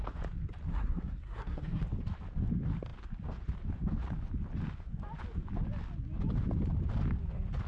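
Footsteps crunching along a dirt and gravel path at a walking pace, over a steady low rumble of wind buffeting the action camera's microphone.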